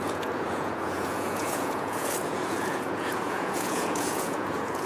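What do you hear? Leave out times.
Footsteps crunching irregularly through dry fallen leaves and grass, over a steady outdoor background noise.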